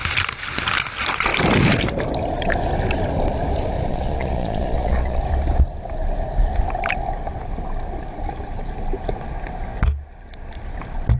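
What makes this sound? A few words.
water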